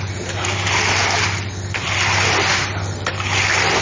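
Rubber floor squeegee pushing standing rainwater across a flat concrete roof slab: the water swishes and splashes in repeated strokes, each one swelling and fading. A sharp knock comes about two seconds in.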